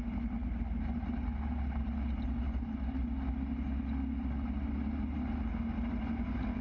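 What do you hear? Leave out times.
Super stock race car's engine heard from inside the car, running hard and steady at racing speed.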